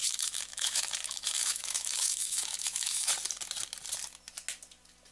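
Plastic wrapper of a Panini Score football card pack being torn open and crinkled for about four and a half seconds, then a single click near the end.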